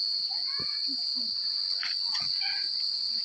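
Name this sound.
insects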